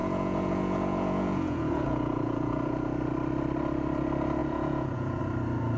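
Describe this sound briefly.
Single-cylinder four-stroke Yamaha dual-sport motorcycle engine running under way on a dirt trail.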